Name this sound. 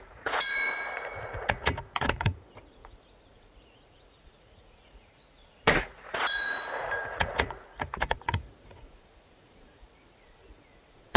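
rifle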